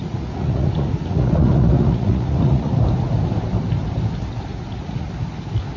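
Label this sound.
thunder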